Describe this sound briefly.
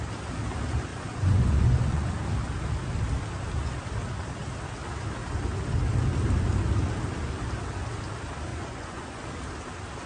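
Heavy tropical rain pouring steadily through the forest, with rolling thunder.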